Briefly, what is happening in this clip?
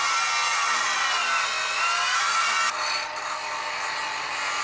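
Milwaukee angle grinder cutting into an S7 tool-steel round bar held in a vise, its pitch shifting as it is pressed into the cut and eased off.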